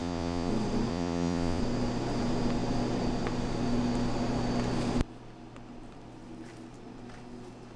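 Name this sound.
electric motor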